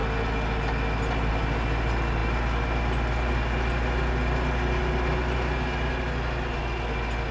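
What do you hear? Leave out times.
Landini Blizzard 65 tractor's diesel engine running steadily at road speed, about 30 km/h in a high road gear, heard from inside the cab along with tyre noise on a gravel road.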